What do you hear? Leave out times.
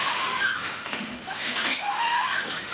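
Plastic wrap crinkling and cardboard scraping as a plastic-bagged radio-control truck is handled and pulled out of its cardboard box.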